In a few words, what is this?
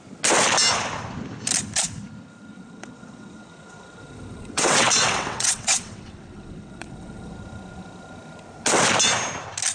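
rifle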